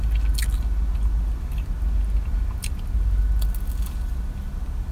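Close-up chewing and biting into a toasted ham and cheese sandwich, with a few sharp crunches of the toasted bread, one about half a second in and a cluster around three to four seconds in. A steady low hum runs underneath.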